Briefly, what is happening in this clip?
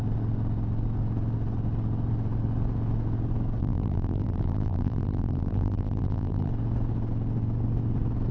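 Harley-Davidson Sport Glide's Milwaukee-Eight V-twin running steadily at highway cruising speed, with a rush of riding wind.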